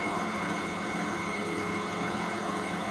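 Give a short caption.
Ankarsrum 6230 stand mixer running steadily as it kneads bread dough.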